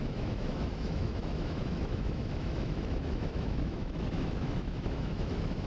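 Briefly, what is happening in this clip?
Steady wind noise on the microphone together with a Kawasaki Ninja 1000's inline-four engine running at a constant highway cruise.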